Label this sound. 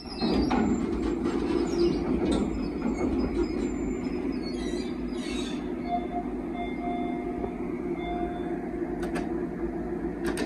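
elevator door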